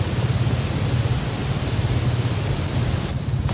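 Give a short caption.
Steady, high-pitched late-summer insect chorus, with a faint low hum beneath it.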